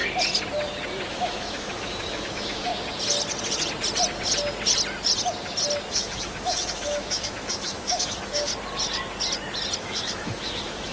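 Reed warbler singing in a reed bed: a long, chattering run of short, harsh repeated notes that starts about three seconds in. A soft, lower short note repeats steadily underneath.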